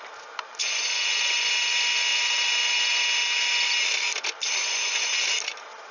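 Electric drill running with a steady high whine for about three seconds, a few clicks, then a second shorter run that stops with a click, drilling a center hole into the end of a bolt. The bit is worn out and cuts only shallow.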